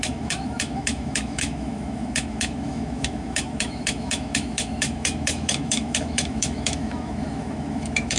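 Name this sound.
toy drill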